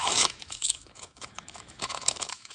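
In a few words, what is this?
card pack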